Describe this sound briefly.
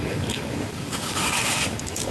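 Close-up crunching of soft, frosty freezer-frost ice being bitten and chewed, with crisp crackles throughout and a few louder crunchy bites.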